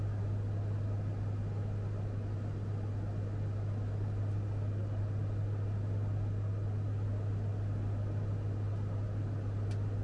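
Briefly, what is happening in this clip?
Fokker 50's turboprop engines and propellers droning steadily in the cockpit near cruise level: a deep, even hum that does not change, over a constant rushing background.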